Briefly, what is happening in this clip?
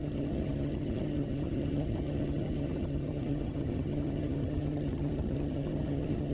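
Kawasaki Ninja 250's parallel-twin engine pulling at freeway speed under heavy wind rush on the camera, its note climbing slowly.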